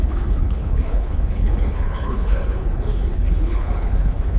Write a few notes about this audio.
inner yard at Centrum Kreuzberg, Berlin, cold spring evening, ambience, (tech: Olympus LS5 + Primo EM172 set)